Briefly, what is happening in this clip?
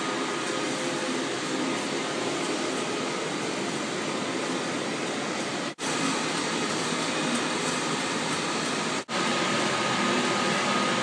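Steady mechanical running noise of cinema projection-booth machinery.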